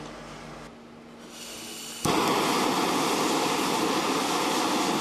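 Handheld pistol-grip gas torch lighting about two seconds in, then burning with a loud, steady hiss of flame.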